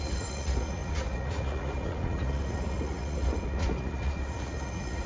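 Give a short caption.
Loaded container wagons of a freight train rolling past close by.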